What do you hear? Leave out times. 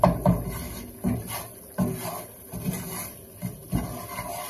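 Wooden spatula scraping and stirring a cornmeal-and-grease paste around a cast iron skillet while it browns for sawmill gravy.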